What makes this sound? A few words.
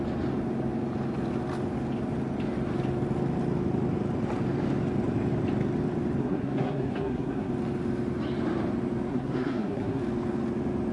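boat engine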